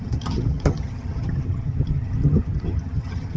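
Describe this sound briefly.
Wind buffeting the microphone as a low rumble, under a steady low hum, with scattered light knocks and thumps as a halibut is handled and laid on the boat's carpeted deck.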